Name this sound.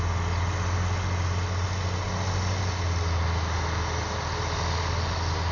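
dump truck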